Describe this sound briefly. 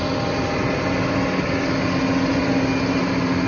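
John Deere self-propelled forage harvester working under load, chopping standing maize and blowing the chopped silage out of its spout into a trailer. It makes a loud, steady drone with a low hum.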